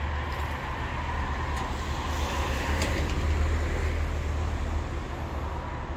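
Road traffic on a wet city street: a low rumble with tyre hiss that builds to a peak about three and a half seconds in and then eases, as of a vehicle passing.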